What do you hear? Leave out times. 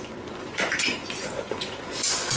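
Eating noises over hot pot: chopsticks clicking against bowls.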